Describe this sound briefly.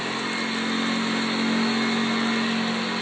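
Vintage 1979 Hoover U4082 upright vacuum cleaner running steadily on carpet, with a constant motor hum.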